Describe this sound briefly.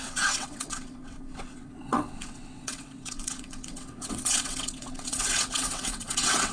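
Foil trading-card pack wrapper being torn open and crinkled by hand, in short scattered rustles.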